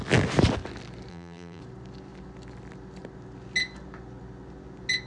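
Whirlpool over-the-range microwave's keypad beeping three times, short high beeps as buttons are pressed, over a faint steady hum. A brief rustling noise comes near the start.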